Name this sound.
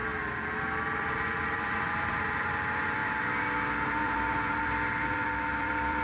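concrete pump truck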